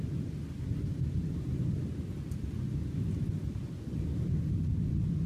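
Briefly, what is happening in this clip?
Thunder rumbling in a low, continuous roll, with small swells and no sharp crack.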